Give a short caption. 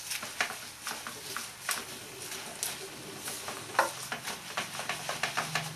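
Spatula stirring and turning fresh gongura (sorrel) leaves in a frying pan: irregular clicks and scrapes against the pan over a soft sizzle as the leaves cook down.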